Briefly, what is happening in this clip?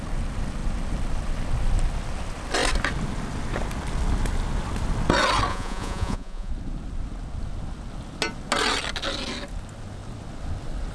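Thick pepper-fry gravy bubbling and sizzling in a large metal pan.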